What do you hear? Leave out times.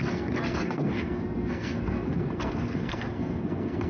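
Corrugated cardboard being handled: scraping and rustling as the panels are worked and folded.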